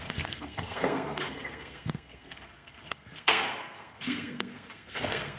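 Thumps and scrapes of a glass shop door being pushed open and a plastic chair being moved on the floor, with a louder knock a little after three seconds in.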